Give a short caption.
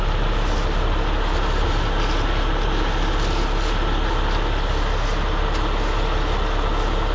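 Heavy rotator tow truck's diesel engine running steadily with an even hum, keeping the boom hydraulics powered during a lift.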